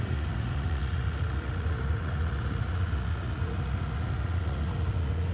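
Off-road tube buggy's engine running with a steady low rumble as the buggy crawls straight up a near-vertical dirt wall.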